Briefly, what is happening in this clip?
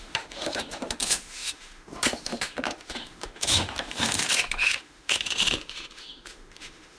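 Copper windings being pulled and pried out of an electric motor stator held in a vise: irregular metallic clinks, clatters and scraping of wire and tools.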